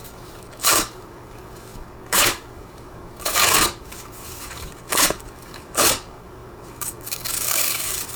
Sound effects > Objects / House appliances
PAPRRip-Blue Snowball Microphone, CU Cardboard, Assorted Nicholas Judy TDC
Assorted cardboard rips.
assorted, foley, Blue-brand, rip, cardboard, Blue-Snowball